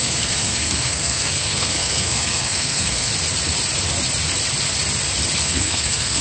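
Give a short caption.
Steady rain falling, an even hiss with no single drops or thunder standing out.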